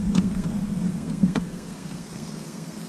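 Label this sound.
trolling motor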